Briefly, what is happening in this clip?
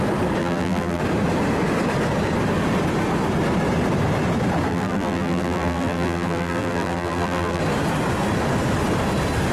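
A freight train's empty covered hopper cars rolling past at speed: a steady, loud rumble and rattle of steel wheels on rail.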